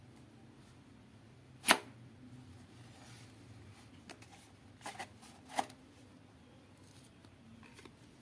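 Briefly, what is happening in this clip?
Handling noise from a homemade EVA-foam and cardboard toy prop as a trading card is pushed into it and slid about. Scattered sharp clicks and taps.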